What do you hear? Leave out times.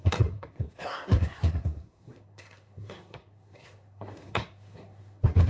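Slate clock case being handled and set down on wooden blocks on a workbench.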